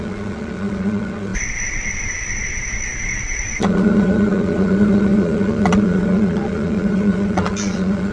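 Low steady electrical hum with a few faint clicks. For about two seconds, starting under one and a half seconds in, the hum drops out and a louder, unsteady hiss with high steady whines takes its place.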